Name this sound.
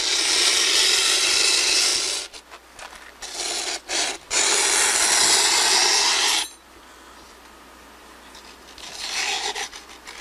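scraping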